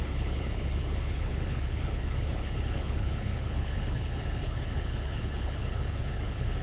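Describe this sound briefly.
Helicopter in flight heard from inside the cabin: a loud, steady low rumble from the rotor and engine, with thin steady whining tones above it.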